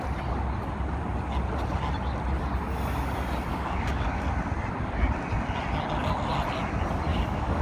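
Steady outdoor background noise: a continuous low rumble under an even hiss, with no distinct calls or knocks.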